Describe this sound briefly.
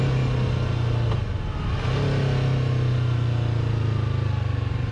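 Yamaha R3's parallel-twin engine running while the bike is ridden, its pitch rising and falling with the throttle and gear changes.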